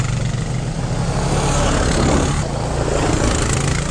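Honda CRF300L's single-cylinder engine idling steadily, mixed with the engines of another dirt bike and an ATV running on the trail.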